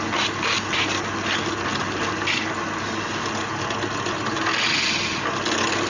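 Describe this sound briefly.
Bench drill press running steadily while drilling and countersinking screw holes in a melamine-faced chipboard board.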